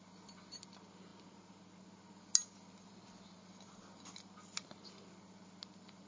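Light clicks and taps of a die-cast toy car handled between fingers. About two seconds in comes one sharp, loud click as the car's flip-up funny-car body is shut down onto its chassis, and a smaller click follows about two seconds later, over a faint steady hum.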